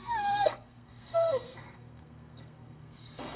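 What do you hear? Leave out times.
Doberman Pinscher whining in several high, wavering cries that slide up and down in pitch, with short pauses between them.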